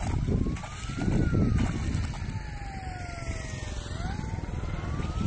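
A siren wailing, its pitch sliding slowly up and down, over the irregular splashing of footsteps wading through shallow flooded paddy water.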